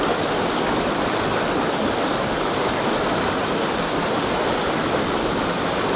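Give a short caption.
Mountain trout river flowing steadily: an even, unbroken rushing of water.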